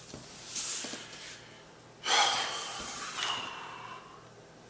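A man breathing out heavily through his nose or mouth. A soft breath comes about a second in, then a louder, drawn-out sigh-like exhale about two seconds in that lasts over a second, with a faint whistle in it.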